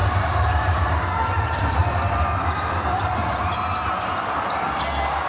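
Basketball game court sound: a basketball bouncing on the court over a steady din of voices and a low hum.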